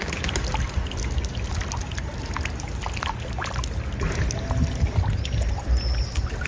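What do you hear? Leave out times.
Water trickling and dripping from the moss-covered stone of a medieval fountain into its basin, a steady splashing with many small drips.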